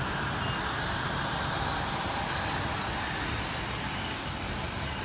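Steady road traffic noise: an even low rumble with a hiss, with no single event standing out.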